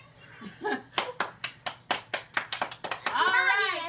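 Hand clapping: about a dozen quick, crisp claps over roughly two seconds, starting about a second in.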